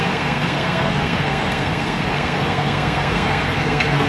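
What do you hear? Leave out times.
Steady low hum and rushing room noise.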